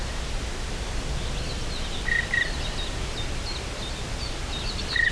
Sitting outside under a tree nearby the barn in the morning time. The sounds of morning birds and insects in the mellow morning wind - the incredible absence of engine noise.
international sound ambiences - topographic field recordings and social ambiences
Lithuania